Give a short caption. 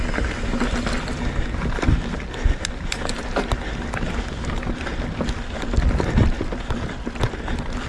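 Mountain bike riding over a rough dirt trail: wind buffeting the microphone over a constant rumble, with scattered clicks and knocks from the bike over bumps.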